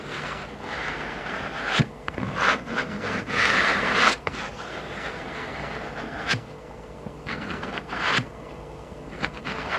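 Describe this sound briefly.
Tarot cards handled close to the microphone: cards slid and drawn off the deck and their faces and edges rubbed and scratched by long fingernails.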